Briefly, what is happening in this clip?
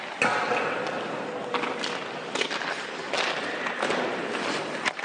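Hockey skate blades scraping and carving on rink ice as a goalie shuffles across the crease, broken by about half a dozen sharp knocks of stick and puck that ring in the arena.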